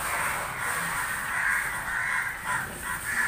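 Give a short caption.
Crows cawing repeatedly, with a faint steady high-pitched tone underneath.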